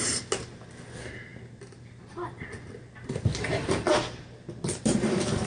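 Cardboard scooter box being worked open and shifted about on the floor: scraping and rustling with several sharp knocks, the loudest in the last two seconds.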